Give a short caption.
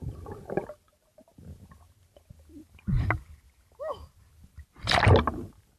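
Underwater gurgling and bubbling heard through a diver's camera during an ascent, in irregular bursts.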